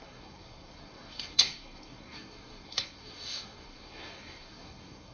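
A few sharp computer-mouse clicks over a faint steady hiss, the loudest about one and a half seconds in and a pair of lighter ones over the next two seconds.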